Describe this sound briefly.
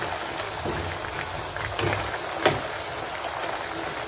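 Chicken adobo with potatoes simmering in its soy-vinegar sauce in a pan: a steady bubbling hiss with scattered pops. A few sharp clicks.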